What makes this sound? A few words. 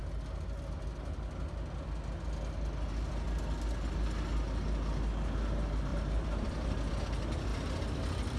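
diesel locomotive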